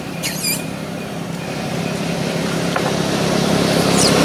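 A low steady engine hum of a vehicle grows gradually louder. Over it come a few short high-pitched squeaks from a baby long-tailed macaque about half a second in, and another brief squeak near the end. A single sharp click sounds about three seconds in.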